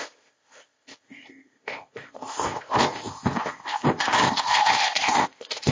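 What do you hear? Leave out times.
A trading-card hobby box being opened: a few light cardboard taps and scrapes.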